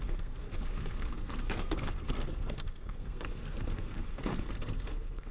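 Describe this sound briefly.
Electric mountain bike riding fast down a dirt forest trail: a steady rush of tyre noise, with frequent rattles and clacks from the chain and frame over bumps. Wind buffets the camera microphone with a low rumble.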